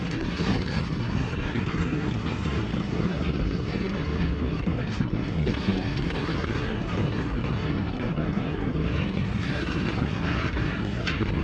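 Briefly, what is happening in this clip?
Freight train's covered hopper cars rolling past close by: a steady, heavy rumble of steel wheels on the rails, with a few sharp clicks.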